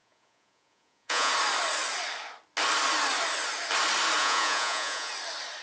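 Corded electric drill spinning a carbide tyre reamer through a motorcycle tyre at the puncture, reaming the hole out clean for a plug patch. It runs in two goes, a short one about a second in and a longer one that slows and dies away near the end.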